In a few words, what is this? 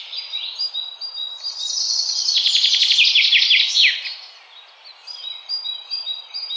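bird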